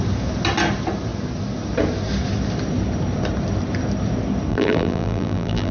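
Broccoli, cucumber and red pepper sizzling with a steady hiss as they are stir-fried in a wok-style pan, with sharp metal clatters of the spatula and pan: a double clatter just under a second in, a single one about two seconds in, and another double one just before the five-second mark as the pan is tossed.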